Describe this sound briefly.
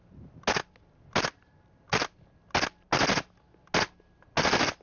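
FN P90 with a Gemtech suppressor firing subsonic 5.7x28mm rounds.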